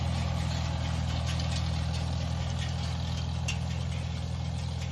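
An engine running steadily at an even low speed, with a few faint clicks over it.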